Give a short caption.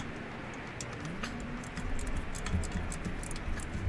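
Hand socket ratchet clicking as it backs out a loosened starter bolt.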